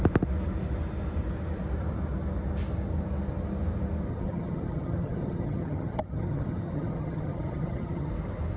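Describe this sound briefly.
Town-centre road traffic.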